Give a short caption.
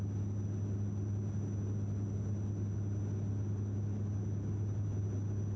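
Cabin sound of a De Havilland Canada Dash 8-400 turboprop on final approach, heard from a window seat beside the propeller.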